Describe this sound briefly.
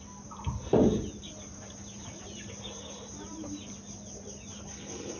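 A man chewing raw green chilli, with soft crunching and mouth sounds, over a steady, evenly pulsing high hiss.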